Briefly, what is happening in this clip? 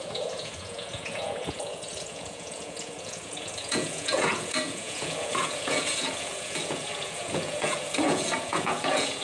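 Sliced onions sizzling in hot oil in a pressure cooker pot, with a ladle scraping and clicking against the metal as they are stirred.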